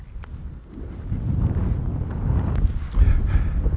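Wind buffeting the microphone: a low, gusting rumble that builds about a second in and stays strong.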